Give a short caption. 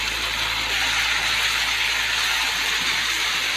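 Rice and vegetables sizzling steadily in a hot wok.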